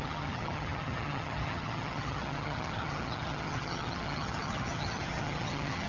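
Steady outdoor ambience: a fluttering low rumble with hiss over it, and a few faint high chirps in the middle.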